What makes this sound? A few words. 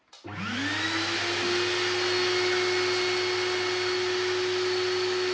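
vacuum cleaner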